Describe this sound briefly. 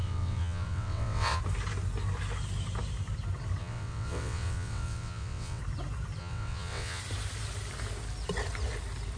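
Chicken feet frying in oil with kroeung paste, a soft sizzle over a low steady hum.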